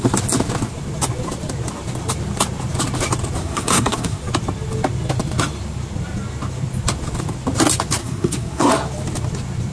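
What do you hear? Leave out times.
Irregular clicks, ticks and light clatter of plastic connectors, cables and small metal parts being handled and unplugged while an LED TV's circuit boards are taken apart, over a faint steady low hum.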